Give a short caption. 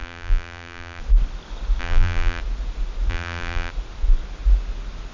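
Low, uneven rumbling thumps of buffeting on the microphone of a camera worn while wading in a river.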